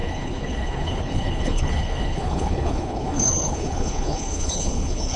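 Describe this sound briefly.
Toronto subway train running along the platform close by, a heavy rumble of wheels on rail.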